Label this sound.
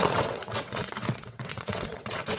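plastic bag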